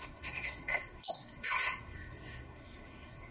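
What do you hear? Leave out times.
Tui calling: a scatter of short high chirps and whistled notes mixed with sharp clicks, several of them loud.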